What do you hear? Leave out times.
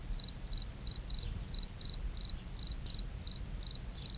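Cricket chirping steadily.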